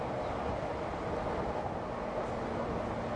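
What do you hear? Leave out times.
Cabin running noise of a JR East E235 series 1000 subseries electric train travelling at speed: a steady rumble of wheels on rail and car body.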